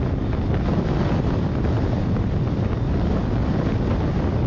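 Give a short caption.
Steady, loud wind noise on the microphone of a camera on a moving car, with road noise from the drive underneath.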